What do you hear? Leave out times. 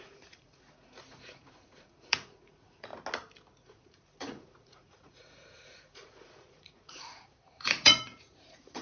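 Shellfish shells clicking and clattering against plates and each other as they are picked apart by hand, with quiet chewing between.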